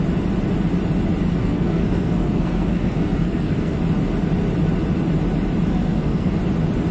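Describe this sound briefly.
Steady low drone of an airliner's jet engines and rushing air, heard inside the passenger cabin. It holds level and unchanging throughout.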